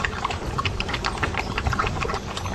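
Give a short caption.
A puppy lapping milk from a bowl: a rapid train of small wet tongue clicks and slurps.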